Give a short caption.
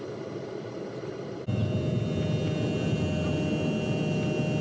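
Boeing 737-800's CFM56-7B turbofan engines heard from inside the cabin over the wing: a steady jet roar with a high fan whine.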